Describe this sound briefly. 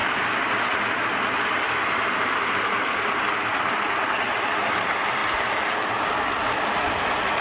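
Meltem C-120 walnut peeling machine running with a drum load of green walnuts, the nuts churning against the grated steel drum under a water spray as their green hulls are stripped off. It makes a steady, dense, unbroken noise.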